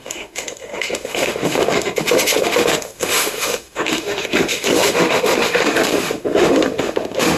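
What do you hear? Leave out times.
A cardboard parcel being torn open: packing tape and plastic wrapping cut with a knife and ripped and peeled off, with crinkling, scraping and a few sharp knocks.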